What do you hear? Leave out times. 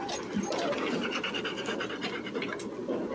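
Standard poodle panting in quick, short breaths.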